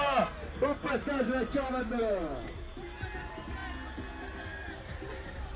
Luz Ardiden. Tour de France caravan
The Tour caravan. An advertising and promotional vehicle cavalcade that precedes the racing cyclists approx one hour before the actual race passes by
Sassis, France, 14 July 2011, 14:41